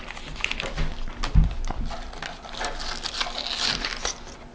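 Crinkly packaging rustling and crackling as items are handled and taken out of a subscription box, with scattered clicks and a soft thump about one and a half seconds in.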